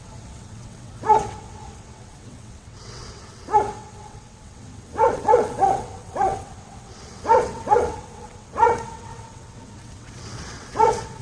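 A beagle puppy yapping: about eleven short, high-pitched barks, some single and some in quick runs of two to four, the busiest stretch coming a little before the middle.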